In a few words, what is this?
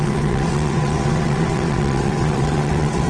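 sunshade motor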